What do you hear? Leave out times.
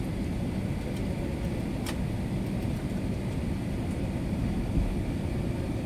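Steady low rumble of an Airbus A380's engines and airframe heard from inside the passenger cabin while the aircraft taxis, with a faint even hum under it.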